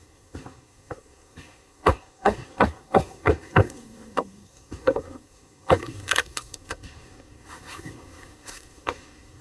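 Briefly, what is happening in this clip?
Bamboo being chopped with a blade.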